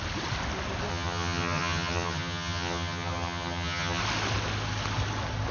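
Small waves of a calm sea washing steadily on a sandy shore, with a low steady hum underneath.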